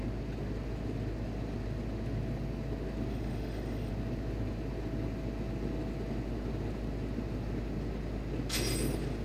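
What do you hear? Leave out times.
Steady drone of shipboard machinery, heaviest in the low range, with a faint constant whine running through it.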